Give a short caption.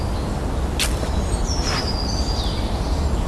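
Woodland ambience: small birds chirping and calling again and again over a low, steady rumble.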